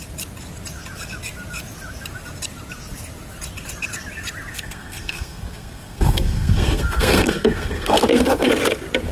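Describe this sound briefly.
Hands handling a clear plastic-bottle bird trap, with its wire and pliers.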